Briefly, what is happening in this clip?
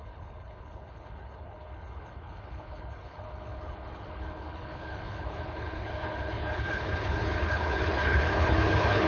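EP1 electric locomotive hauling a passenger train, approaching and passing close by: a low rumble with a steady electric hum of several tones.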